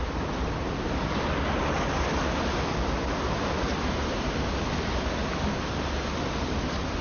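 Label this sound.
stream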